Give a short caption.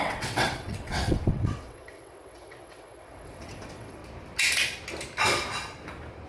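Hard plastic toy pieces clicking and clacking as red armour parts are handled and fitted onto a plastic Baymax figure.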